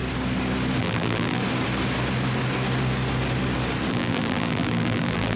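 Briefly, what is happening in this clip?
Avro Lancaster's Rolls-Royce Merlin piston engines running, a loud steady drone with an even low hum.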